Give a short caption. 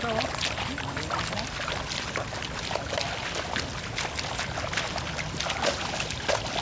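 Water and mud sloshing and splashing in a flooded rice paddy as workers wade and push rice seedlings into the mud by hand, with many small irregular splashes over a steady watery wash.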